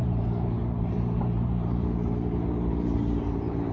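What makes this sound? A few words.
engine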